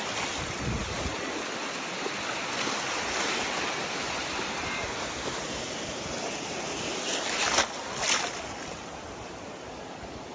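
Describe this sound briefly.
Shallow surf washing and small waves breaking around a wader.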